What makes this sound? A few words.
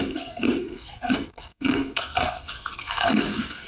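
ice chewing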